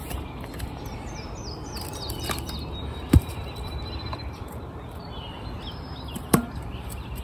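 Two sharp wooden knocks about three seconds apart, from splitting firewood, over songbirds chirping in quick falling notes.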